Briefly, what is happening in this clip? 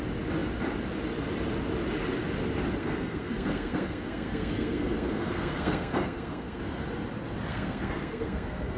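R46 subway train pulling out of an underground station: a steady, loud rumble of steel wheels on the rails as the cars roll past.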